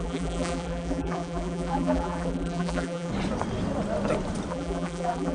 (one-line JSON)
{"title": "Bratislava I Slovenská republika - vendor of bratislava's big issue 'nota bene'", "date": "2012-11-10 19:02:00", "description": "Actually this guy used to be a well known street vendor of all kinds of newspapers in Bratislava, well known especially for his characteristic chant.", "latitude": "48.14", "longitude": "17.11", "altitude": "144", "timezone": "Europe/Bratislava"}